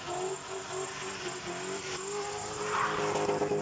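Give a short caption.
V8-engined car held at high revs while spinning on a dirt road, the revs dropping and climbing back several times.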